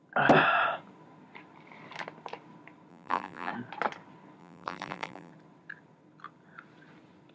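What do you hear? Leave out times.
A person chewing and biting into spicy hot chicken wings: small wet clicks and crunches throughout.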